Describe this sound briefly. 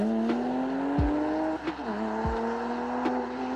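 2007 BMW 335i's twin-turbo inline-six pulling hard through the gears of its six-speed manual on a drag-strip launch: the engine note climbs steadily and drops suddenly at each upshift, several times.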